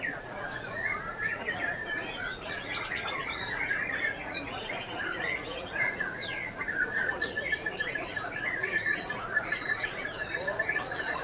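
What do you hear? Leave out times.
Many caged songbirds singing at once: a dense, overlapping chorus of chirps, trills and whistles that never stops.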